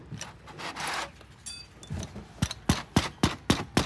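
A Honda Dream motorcycle engine's cylinder barrel being worked loose on its studs: a few clicks and a brief scrape, then sharp knocks about four a second from a little past halfway in, as the tight-fitting barrel is worked off its piston.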